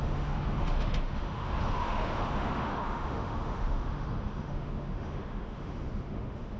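Wind rumbling on the microphone of a moving bicycle, with road traffic noise; the noise swells about one and a half to three and a half seconds in.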